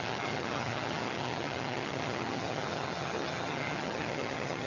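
Floodwater rushing and churning along a flooded street: a steady, even wash of water noise.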